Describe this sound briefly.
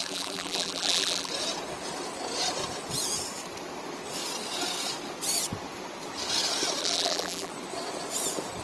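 Redcat Gen8 RC rock crawler's electric motor and gears whirring as it climbs over rock, with its tyres scraping and scrabbling.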